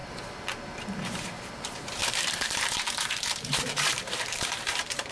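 Wrapper of a 2011 Upper Deck Goodwin Champions trading-card pack being torn open and crinkled by hand. A few light clicks come first, then dense crackling from about one and a half seconds in until near the end.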